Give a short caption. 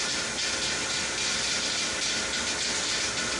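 Alloyd rotary-table packaging machine running: a steady hiss over a constant hum.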